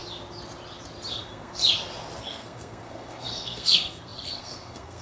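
A few short, high bird chirps, loudest about one and a half seconds in and again about three and a half seconds in, over a faint steady background hum.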